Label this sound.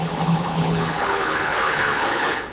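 machine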